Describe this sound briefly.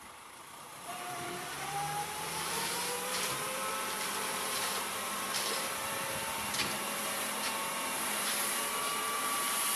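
Light dump truck's engine idling.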